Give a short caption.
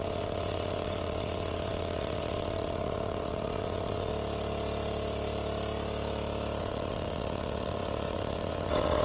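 Small engine-driven water pump running steadily at a constant speed, pumping water out of a stream pool through a hose.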